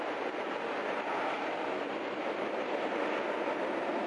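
Boeing 767-300ER's twin jet engines running at high power as the airliner rolls down the runway: a loud, steady roar that holds even.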